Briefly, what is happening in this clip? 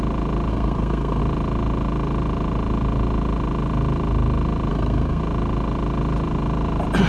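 Steady low hum inside a van's cabin.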